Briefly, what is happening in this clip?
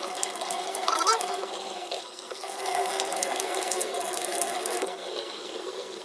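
Kitchen faucet running while hands rub a bell pepper clean under the stream.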